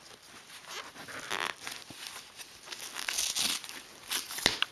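Fingers picking at and peeling packing tape on a stiff cardboard mailer: irregular scratchy rustling and short tearing sounds, with a sharp tap about four and a half seconds in.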